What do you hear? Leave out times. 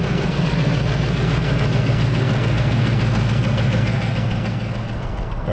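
Supercharged 258 cu in Ford flathead V8 with Ardun overhead-valve heads and a S.C.O.T. blower, running steadily at idle in a 1932 Ford roadster.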